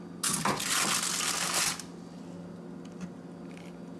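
Kitchen handling noise from metal tongs moving meatballs: a rustling, scraping sound of about a second and a half with a click near its start, over a faint steady low hum.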